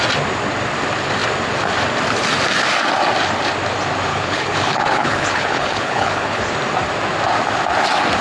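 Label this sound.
water pump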